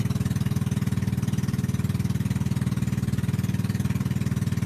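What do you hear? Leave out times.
Motorboat engine running steadily at cruising speed, a loud, even hum.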